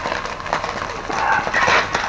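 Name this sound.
campfire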